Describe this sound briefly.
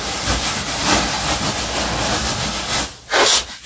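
Plastic bag crinkling and blue painter's tape being handled and pressed down while masking an opening.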